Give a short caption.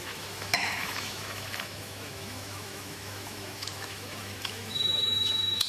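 Wine being sipped and tasted in the mouth.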